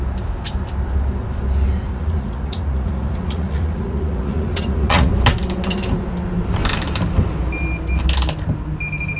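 Hand-tool work on the trailer's underside: scattered sharp metal clicks and knocks from a wrench on a floor bolt, with two short high metallic rings about 8 and 9 seconds in. A steady low rumble runs underneath and eases near the end.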